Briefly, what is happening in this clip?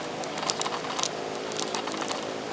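A rapid, irregular run of light clicks and taps over a faint background.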